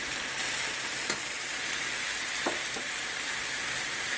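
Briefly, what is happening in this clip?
Pre-cooked chicken pieces sizzling steadily in a frying pan as they heat through with taco seasoning, with a few faint clicks.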